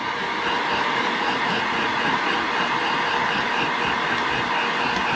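Handheld hot-air gun running steadily: a constant rush of air from its fan.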